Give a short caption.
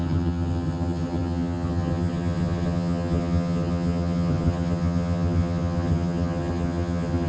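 Range Rover P38's 4.6-litre V8 running with a knock from inside the engine, heard up close in the engine bay; the owner suspects big-end bearing or piston ring failure, with the engine also losing power and misfiring.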